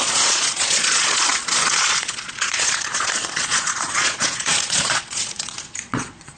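Plastic packaging crinkling and crackling as it is handled and pulled off by hand. It stops about six seconds in.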